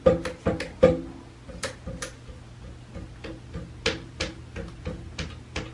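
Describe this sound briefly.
A bird's beak tapping on a perch: a run of sharp knocks.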